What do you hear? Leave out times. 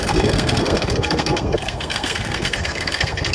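Trimaran's anchor windlass letting out chain.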